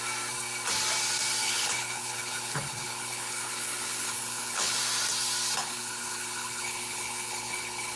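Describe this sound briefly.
Automatic-feed DC electric screwdriver driving screws into a brake rotor's ABS ring.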